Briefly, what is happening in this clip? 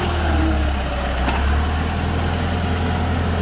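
Bi-directional tractor's diesel engine running steadily as it drives a Seppi rotary tiller through the PTO: a continuous low drone.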